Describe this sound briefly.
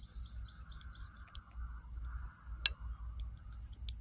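Knitting needles clicking and tapping against each other at an irregular pace as stitches are worked.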